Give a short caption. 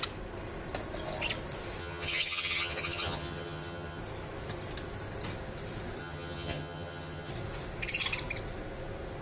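Caged parrots (budgerigars, cockatiels and a ring-necked parakeet) giving scattered short chirps and squawks, with quiet gaps between.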